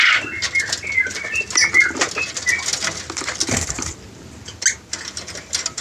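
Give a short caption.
Lovebirds in a cage giving short, high chirps.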